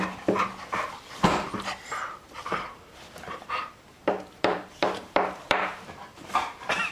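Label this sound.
dog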